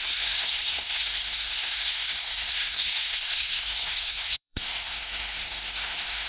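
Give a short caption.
Sliced onions and potatoes sizzling steadily in hot mustard oil in a steel kadai, stirred with a metal spatula that gives a few light clicks against the pan.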